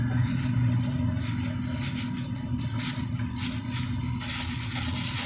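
Clear plastic bag crinkling as hands dig into noodles inside it, in short crinkles that come thicker from about halfway through, over a steady low hum.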